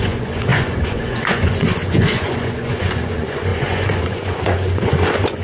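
A dog mouthing and chewing a small dry biscuit treat: a few short, scattered crunches and clicks with gaps between them.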